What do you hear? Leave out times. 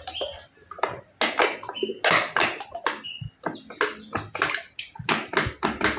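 Liquid detergent glugging and splashing out of an upturned plastic bottle into a bucket of used cooking oil, in a quick, irregular run of gurgles and splashes.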